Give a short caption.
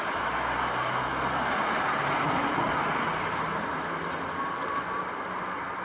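Street traffic noise.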